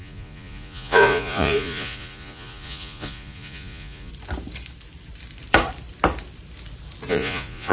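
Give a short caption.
Broccoli sizzling in a skillet while a wooden spoon stirs and scrapes it, with several sharp knocks of spoon against pan.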